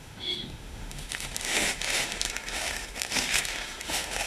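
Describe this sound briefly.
Cornstarch being squeezed and crushed in a hand close to the microphone.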